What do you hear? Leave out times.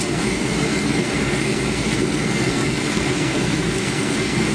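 Egg fried rice sizzling on a flat steel teppanyaki griddle while two metal spatulas scrape, toss and clack against the hot plate.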